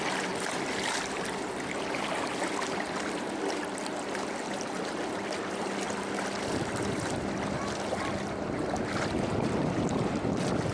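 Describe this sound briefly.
Steady low motor hum over water noise.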